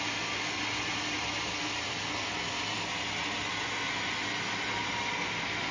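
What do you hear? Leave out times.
Band sawmill cutting a large slab from a big log: the blade's steady hiss through the wood over the machine's constant hum.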